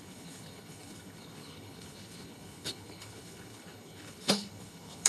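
A PVC fitting set down on a table-saw top with one sharp knock about four seconds in, followed by a couple of light clicks. Otherwise only a low, steady room hum.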